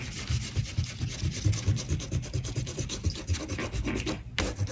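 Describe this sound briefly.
A handheld eraser rubbed back and forth on drawing paper in faint, quick, uneven strokes.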